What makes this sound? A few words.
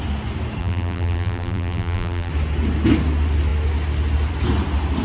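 rumble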